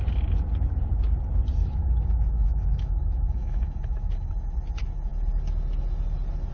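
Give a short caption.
1985 Chevrolet Corvette C4's 5.7-litre tuned-port-injected V8 running as the car pulls away and drives, heard from inside the cabin as a steady low rumble. The engine note rises a few times as the car accelerates through the automatic transmission's gears.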